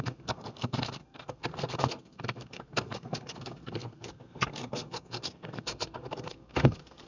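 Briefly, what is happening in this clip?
Hand tools and metal parts being worked while an LG direct-drive washer motor is taken apart.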